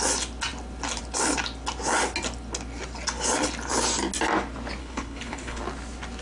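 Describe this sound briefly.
A person slurping noodles from a pot with chopsticks.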